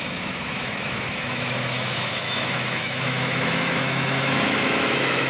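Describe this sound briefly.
Locomotive hauling two Helsinki metro cars passing by on rail.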